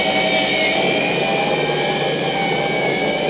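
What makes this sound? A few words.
quadcopter drone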